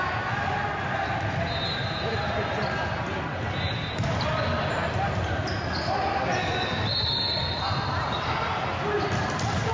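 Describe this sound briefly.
Busy indoor volleyball hall: continuous chatter of players and spectators, with volleyballs being struck and bouncing on the courts in several sharp hits, and short high squeaks now and then, all echoing in the large hall.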